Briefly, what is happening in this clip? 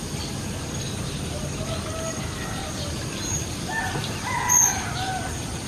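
Steady splashing of a koi pond's fountain and waterfall, with bird calls in the background in two spells.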